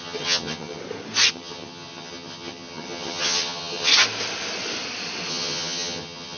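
Reticulated python hissing: four short, sharp hisses in the first four seconds or so, then a softer, longer hiss.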